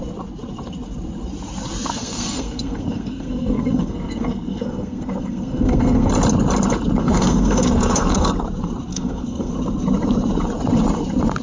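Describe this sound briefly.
Car driving on a gravel road, heard from inside the cabin.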